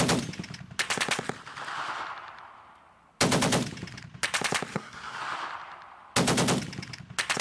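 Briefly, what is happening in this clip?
Belt-fed machine gun firing short bursts of a few rounds each.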